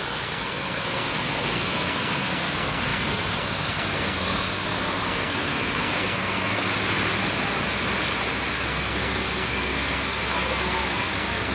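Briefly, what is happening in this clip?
Steady rush of moving floodwater around people wading and pushing a small boat.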